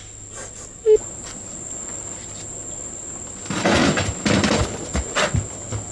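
A steady high insect trill, like crickets, under a short low hum near the start; about three and a half seconds in come a handful of loud knocks and scuffs, the loudest sounds here, spread over a second and a half.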